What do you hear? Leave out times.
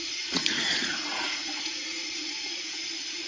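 Water running steadily from a tap, switched on suddenly.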